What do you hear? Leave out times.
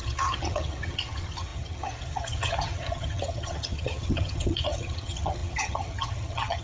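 Golden retriever crunching dry kibble from a bowl.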